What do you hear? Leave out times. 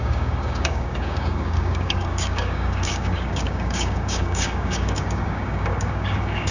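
Scattered, irregular light metallic clicks and taps of a hand-held socket and tools working a bolt in a truck's front suspension, over a steady low hum.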